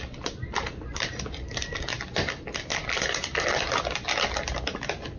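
Gummy candy packet crinkling and crackling in the hands as it is opened, in a run of irregular crackles that die down near the end.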